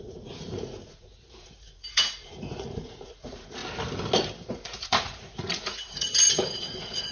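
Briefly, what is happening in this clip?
Metal hand tools and parts clinking and knocking now and then.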